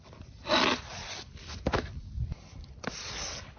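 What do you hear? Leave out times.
A few short scrapes and taps of a steel knife blade against a slate cooking stone as flatbread dough is lifted and laid back down, with brief rustling of dry fallen leaves.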